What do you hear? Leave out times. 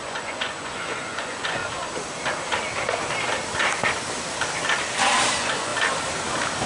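Steam locomotive approaching slowly.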